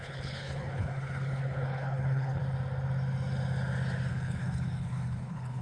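A motor engine running steadily with a low hum, getting louder toward the middle and easing off near the end.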